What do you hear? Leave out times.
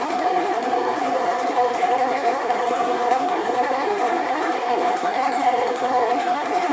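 Film projector running: a steady mechanical whir with a constant humming tone that does not change.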